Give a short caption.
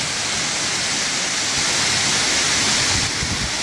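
Torrential rain driven by downburst winds: a dense, steady roar of rain, with gusts now and then buffeting the microphone in low rumbles.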